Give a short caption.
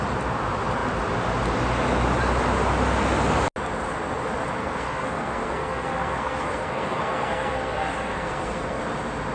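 Outdoor city background.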